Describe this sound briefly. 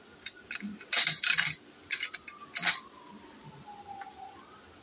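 Small screwdriver working a screw out of a plastic Percy toy engine.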